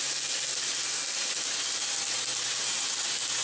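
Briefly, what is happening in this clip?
Model train running on its track: a steady rush and fine clatter of wheels on the rails, with a faint high whine.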